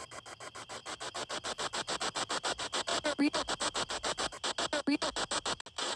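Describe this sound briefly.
Spirit box sweeping through radio stations.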